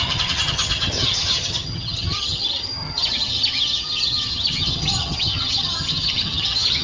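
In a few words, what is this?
bird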